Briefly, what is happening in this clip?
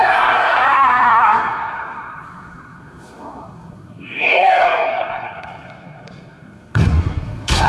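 Kendo sparring.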